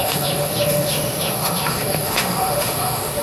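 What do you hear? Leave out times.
Light clicks and taps of plastic feeding bottles, cups and lids being handled and set down, over a run of high, quick falling chirps.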